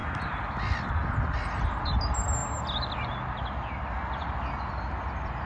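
Bird calls, a few short ones about a half to two and a half seconds in, over a steady rushing noise and a low rumble.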